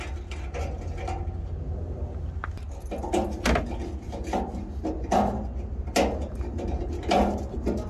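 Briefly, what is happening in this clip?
Socket ratchet clicking in short irregular runs as it turns the DOC outlet temperature sensor on a truck's exhaust aftertreatment canister, over a steady low rumble.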